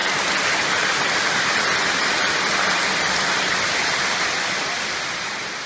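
Steady rush of running water from a creek in a rocky hollow, fading out near the end.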